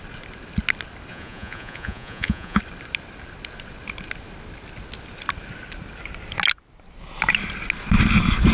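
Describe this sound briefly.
Water sloshing and lapping against a camera held at the water's surface, with scattered small clicks and knocks.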